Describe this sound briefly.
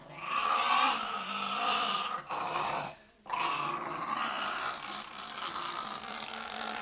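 Chihuahua growling angrily at being towel-dried after a bath.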